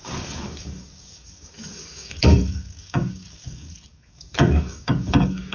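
Handling noises at a brass shower valve: one sharp knock about two seconds in, then a few softer knocks, as a flat-ground 1-inch chisel is fitted into the slot of the balancing spool.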